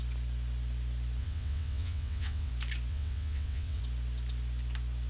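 Computer mouse and keyboard clicks while text is selected and pasted: about nine sharp single and paired clicks, over a steady low electrical hum.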